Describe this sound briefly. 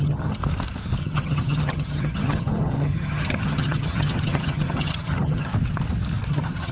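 Downhill mountain bike clattering and knocking over rough dirt, roots and rocks at speed, with steady low wind noise, heard from a helmet-mounted camera.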